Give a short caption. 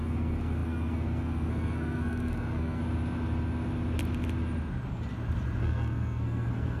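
Matsuura Railway MR-600 series diesel railcar running, heard from inside the car: the engine and running noise grow louder with a whine rising in pitch as it gathers speed.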